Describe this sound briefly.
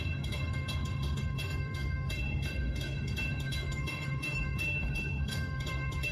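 Railroad crossing warning bell dinging rapidly and evenly over the low rumble of a departing train.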